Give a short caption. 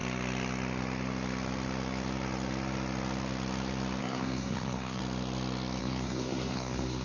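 New Holland 3630 tractor's three-cylinder diesel engine running hard and steady under heavy load as it drags a disc harrow through soil, its pitch holding almost constant with only slight wavers.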